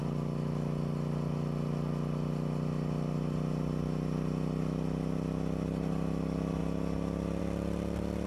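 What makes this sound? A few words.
motorcycle engine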